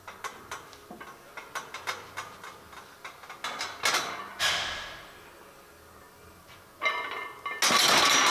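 Plate-loaded barbell on a bench press, its iron plates and bar clinking through a set, with two sharp hissing breaths midway. About seven and a half seconds in comes a loud metallic clatter with some ringing as the bar is racked in the bench's uprights.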